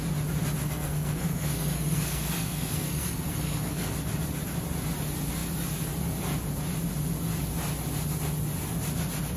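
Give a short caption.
Steady drone of running laundry-room machinery, with a strong low hum.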